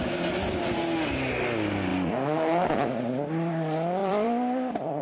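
Ford Fiesta RS WRC rally car's turbocharged four-cylinder engine revving hard as the car passes close by. Its pitch drops sharply about halfway and again near the end, climbing again after each drop.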